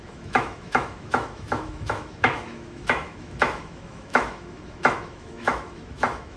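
Knife chopping vegetables on a cutting board: about a dozen sharp strokes, roughly two a second, starting about half a second in.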